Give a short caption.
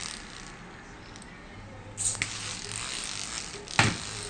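A small fetch toy thrown for a kitten, clattering and skittering across a hard tiled floor.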